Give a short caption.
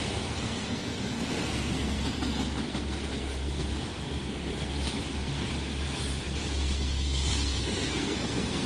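Autorack freight cars rolling past close by, steady and loud: steel wheels running on the rails, with repeated clicks as the wheels cross rail joints.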